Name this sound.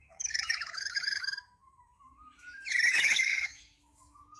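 cockatoo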